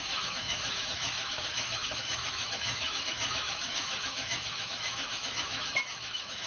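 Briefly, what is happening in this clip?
Coffee beans tumbling and rattling in a hand-cranked perforated drum roaster turned over a burner.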